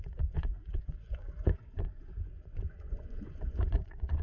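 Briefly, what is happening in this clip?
Underwater sound through a GoPro's waterproof housing: a muffled, fluctuating low rumble of moving water, with many small clicks and gurgles throughout.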